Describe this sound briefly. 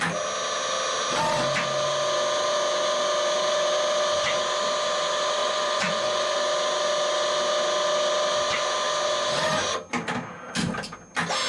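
EMCO E-25-TCM CNC lathe running steadily under load, a whine made of several held tones.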